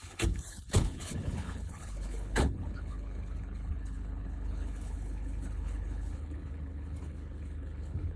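A couple of sharp knocks about half a second in, then a Hindustan Ambassador's engine running steadily with an even low hum, with one more knock about two and a half seconds in.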